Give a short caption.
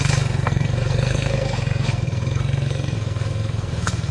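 An engine running steadily.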